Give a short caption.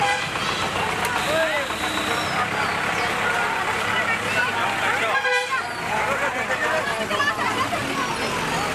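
A large crowd talking at once, a dense babble of many voices.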